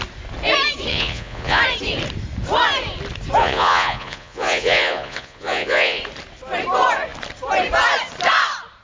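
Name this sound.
crowd chanting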